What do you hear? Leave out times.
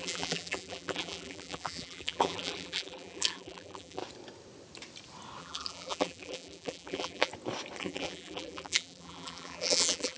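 Close-miked chewing and biting of a baked whole onion: soft, wet crunches and small mouth clicks, with the onion's slightly crunchy layers breaking between the teeth.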